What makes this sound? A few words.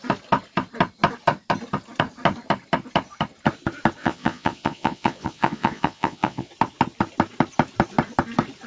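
knife chopping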